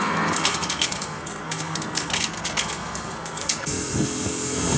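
Coins fed one after another into a self-service car wash's coin box, clinking as they drop. About four seconds in, the wash bay's machinery starts with a steady hum and a thin high tone.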